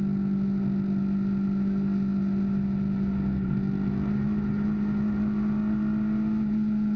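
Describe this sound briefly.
Car engine under load, heard from inside the cabin while lapping a racetrack.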